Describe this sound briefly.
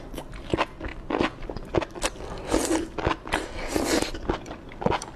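Close-miked eating sounds: crisp crunching and wet chewing as a person bites into raw shallots and fresh red chili peppers, a dense run of crunches throughout.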